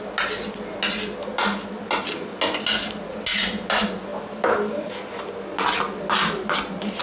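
Metal spoon scraping and tapping ground green paste out of a steel mixer-grinder jar and its plastic lid into a plastic bowl: an irregular run of short clinks and scrapes, roughly two to three a second.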